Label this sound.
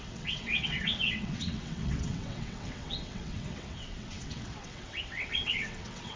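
bulbul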